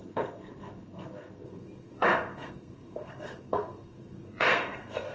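Kitchen knife slicing through a log of rolled bread dough and knocking on a wooden board: four sharp knocks, the second and fourth loudest.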